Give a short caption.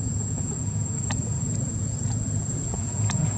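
Insects droning steadily at one high pitch, over a low steady hum and a few faint clicks.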